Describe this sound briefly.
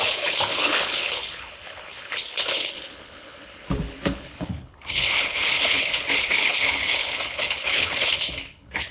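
Small mineral filter stones clink into a stainless steel bowl.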